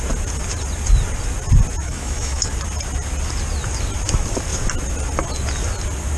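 Footsteps through dry grass and brush, with scattered light clicks of twigs and two heavier footfalls about a second in, over a steady low rumble.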